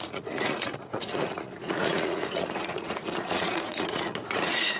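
Plastic Mega Bloks building bricks rattling and clattering as they are tipped out of the cardboard box onto a table, with the box and plastic bags rustling. The clatter stops abruptly near the end.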